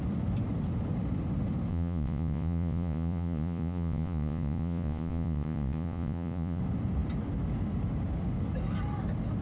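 Steady rumble of an Airbus A319 passenger cabin in flight on descent: engine and airflow noise heard from a window seat over the wing, even and unchanging, with a few faint ticks and a faint brief voice near the end.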